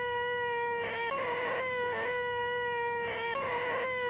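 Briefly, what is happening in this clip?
A man's voice making a loud, high-pitched 'eeeeh' yell held at one steady pitch.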